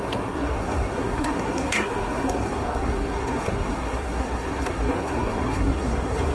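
Eating by hand: chewing, with fingers squishing roti into egg tadka on the plates. A sharp click about one and a half seconds in.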